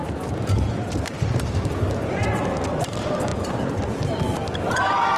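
Badminton rally: several sharp racket strikes on the shuttlecock and shoes squeaking on the court, with crowd voices rising about four and a half seconds in as the point is won with a net touch.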